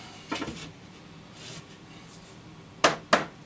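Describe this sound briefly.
A hammer tapping a wooden window-return frame into its opening to bring it flush. The light taps come in short quick runs with pauses, a run of about seven early on and several shorter runs later. Softer rubbing sounds come between the runs.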